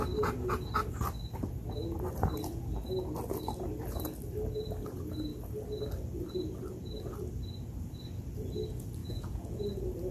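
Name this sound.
insect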